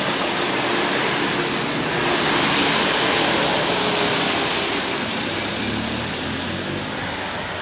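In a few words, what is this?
engine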